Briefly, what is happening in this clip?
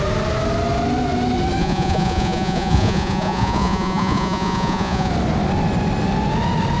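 FPV quadcopter's brushless motors and propellers, spinning props out, whining in several tones that glide up and down as the throttle changes, over a steady rush of wind past the onboard camera.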